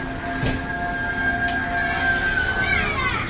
Zhongli Station, Taoyuan County - platform
On the platform waiting for the train, Zoom H4n+ Soundman OKM II
Zhongli City, Taoyuan County, Taiwan, 12 August 2013